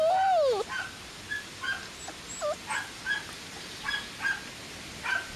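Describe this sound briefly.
Samoyed puppies yipping and whimpering in short repeated high yelps.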